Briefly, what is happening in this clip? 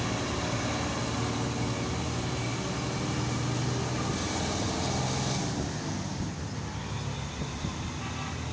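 Bus engine running and road noise, heard from inside the moving bus.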